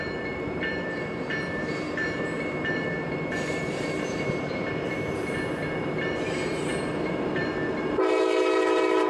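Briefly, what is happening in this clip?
Norfolk Southern diesel freight locomotive approaching a grade crossing.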